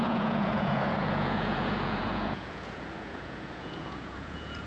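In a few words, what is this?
vehicle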